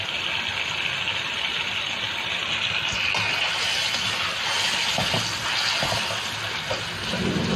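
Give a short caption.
Sliced bitter gourd, tomato and garlic sizzling in a wok while a spatula stirs and scrapes them, with scattered clicks of the spatula against the pan.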